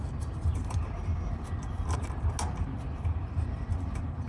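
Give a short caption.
Light scattered clicks and taps of a GY6 ignition coil and its mounting bolt being handled against the metal bracket while the coil is set into place.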